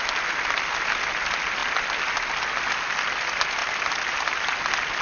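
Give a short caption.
Large crowd applauding, a dense, steady ovation that goes on without a break.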